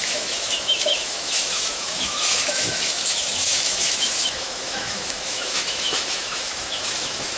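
Chickens clucking quietly while foraging, with scattered crackling and rustling in dry leaf litter.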